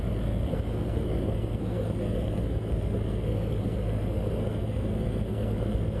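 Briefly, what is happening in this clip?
Cabin sound of a Cessna 152's Lycoming four-cylinder engine and propeller running at low power, with airflow noise, on approach and landing.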